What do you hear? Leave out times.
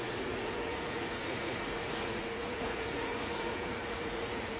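Sheet-metal workshop machinery running steadily: a constant hum over a loud, even hiss.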